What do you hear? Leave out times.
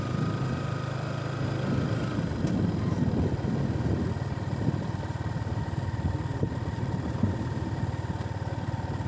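Small motorcycle engine running steadily while riding slowly, its whine shifting a little in pitch.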